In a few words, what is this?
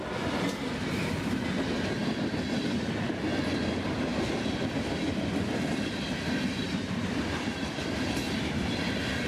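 freight train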